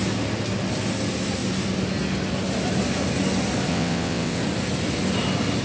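Flux-cored arc welding arc crackling and hissing steadily, the welder running at about 120 amps and 21–22 volts, with a steady low hum underneath.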